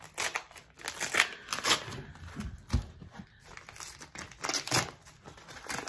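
Paper crinkling and rustling in irregular bursts as hands dig through a gift box packed with wrapping papers.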